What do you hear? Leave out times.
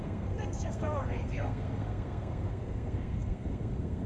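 Wind buffeting the microphone of an action camera carried on a tandem paraglider in flight: a loud, steady low rumble.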